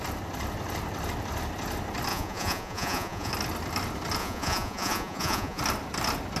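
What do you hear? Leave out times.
Ford TW-30 tractor's turbocharged six-cylinder diesel idling.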